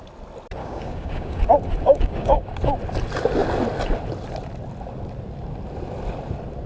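Onshore wind buffeting the microphone over surf washing on the beach. A quick run of four short pitched cries comes about two seconds in, followed by a rougher patch of noise.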